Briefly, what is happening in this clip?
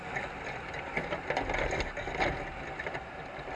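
Underwater clattering and scraping of a wire crab trap full of Dungeness crabs, a dense crackle of clicks and knocks heard through a GoPro's housing.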